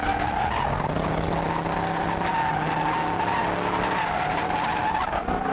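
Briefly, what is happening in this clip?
Drift car engines revving hard, their pitch rising and falling over and over, with tyres squealing and skidding sideways through a close tandem drift, heard from inside the chase car's cabin.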